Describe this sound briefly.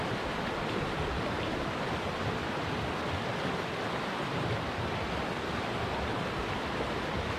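Rushing river water: a steady, even roar of water over stones.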